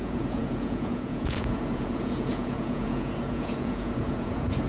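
Steady low room hum with a few level tones. It is broken by one sharp click about one and a half seconds in and a few fainter clicks later on.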